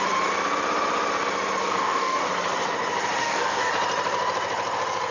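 Honda PC800's liquid-cooled V-twin engine idling steadily just after being started, with a thin high whine over it that wavers a little. It is running so the freshly refilled cooling system can be burped and the new coolant hose checked for leaks.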